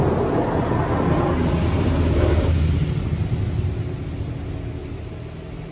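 Water jets from a PDQ LaserWash 360 Plus touch-free car wash spraying the car, heard from inside the cabin as a loud, steady drumming over a low hum. Loudest about one and a half to two and a half seconds in, then fading.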